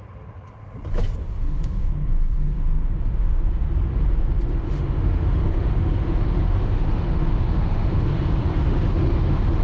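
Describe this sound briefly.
Volkswagen ID.Buzz electric van driving.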